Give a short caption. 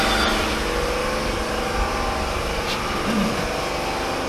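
A motor or fan running steadily, an even mechanical drone, with a few light clicks over it.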